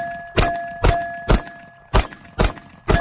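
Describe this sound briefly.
Unsuppressed Glock 43X MOS 9mm pistol firing Magtech 115-grain FMJ rounds.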